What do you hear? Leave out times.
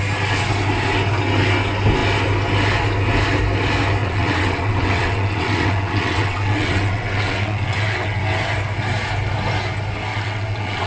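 Miele W Classic front-loading washing machine running early in a 60 °C wash: a steady motor hum while the drum tumbles the wet laundry.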